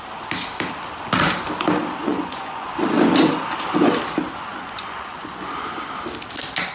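Plastic opening tool prying at the seam of an iPod Classic's case: scattered sharp clicks with muffled scraping and handling in between, and two sharper clicks near the end.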